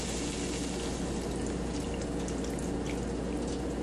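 Half-and-half poured in a steady stream into a hot skillet of buttery sautéed vegetables, a continuous pouring sound with faint crackling from the pan.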